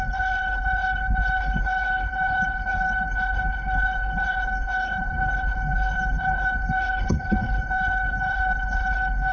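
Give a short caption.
2002 Ford Thunderbird's 3.9-litre V8 idling in park, a steady low hum, under a steady high-pitched whine.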